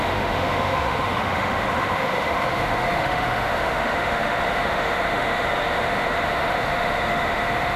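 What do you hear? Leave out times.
Caterpillar D8T dozer's C15 diesel engine running steadily.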